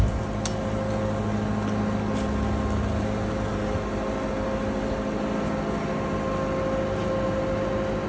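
A vehicle engine running steadily at constant speed, a smooth drone with a faint whine and a few light clicks near the start.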